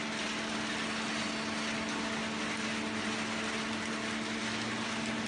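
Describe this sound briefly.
Fully automatic horizontal hydraulic waste paper baler running: a steady hum from its hydraulic power unit over a loud, even mechanical noise.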